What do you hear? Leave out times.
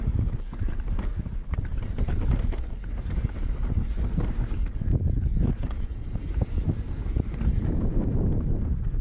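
Mountain bike descending a dry, rocky dirt trail: tyres rolling over loose dirt and stones, with frequent knocks and rattles from the bike over bumps, and wind rushing on the microphone.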